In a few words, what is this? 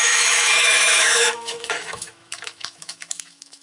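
bandsaw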